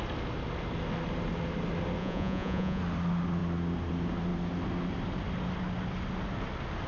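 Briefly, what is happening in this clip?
Steady wind and road rumble on the microphone of a moving bike.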